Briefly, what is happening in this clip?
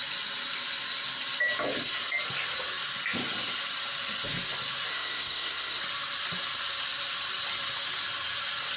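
Bathroom sink tap running steadily while a face is rinsed under it.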